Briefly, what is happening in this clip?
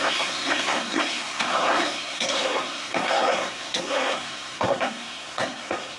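Onions and ginger-garlic paste frying in hot ghee, sizzling steadily while a spoon stirs them and clicks and scrapes against the pan. The sizzle slowly dies down.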